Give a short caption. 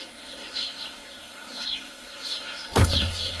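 Small birds chirping busily throughout.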